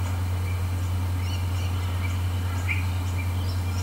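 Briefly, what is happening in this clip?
Steady low hum under faint bird calls.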